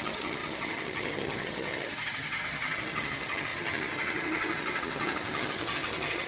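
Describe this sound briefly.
HO-scale model steam locomotive and freight cars running along the track, a steady rolling and rattling of wheels on rail.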